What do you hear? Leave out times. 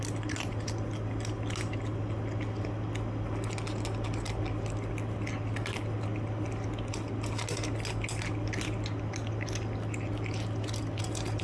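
Cat crunching dry kibble from a metal bowl: irregular sharp crunches, often in quick clusters, over a steady low hum.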